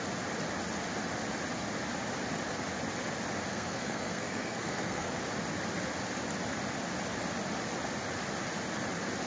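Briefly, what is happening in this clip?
Small waterfall cascading over rocks into a mountain stream: a steady, unbroken rush of water.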